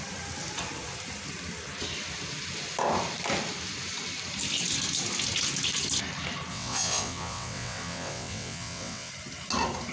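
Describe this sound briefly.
Besan pakoras deep-frying in hot oil, a steady sizzle.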